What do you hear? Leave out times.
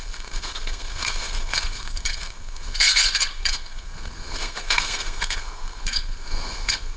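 Long-handled crimping tool squeezing a splice sleeve that joins two barbed-wire ends, worked across the sleeve one bite at a time.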